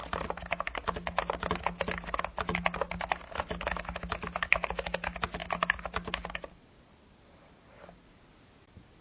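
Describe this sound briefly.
Typing on a NIZ x87 tenkeyless keyboard with electro-capacitive, Topre-clone switches: rapid, dense keystrokes.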